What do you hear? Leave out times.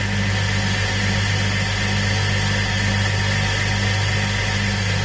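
Electric belt grinder running free with a 40-grit zirconia belt and no work on it: a steady motor hum with belt hiss.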